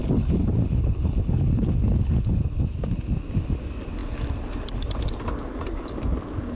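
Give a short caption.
Mountain bike rolling over a rough trail: a loud rumble of wind buffeting the microphone and the bike rattling over bumps.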